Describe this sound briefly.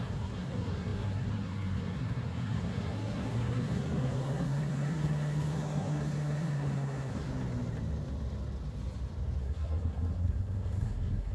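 A WWII American tank destroyer's engine running as the vehicle drives.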